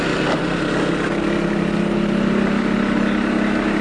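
Small gasoline engine of a hydraulic rescue-tool power unit running steadily, its note growing a little stronger partway through.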